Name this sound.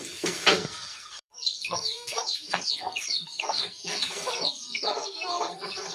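bird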